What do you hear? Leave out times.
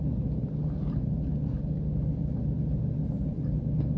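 A steady low rumble throughout, with faint, scattered clicks of chewing on boiled cornstarch chunks over it.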